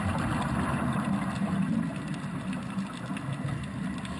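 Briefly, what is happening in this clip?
Underwater sound of a scuba diver breathing through a regulator.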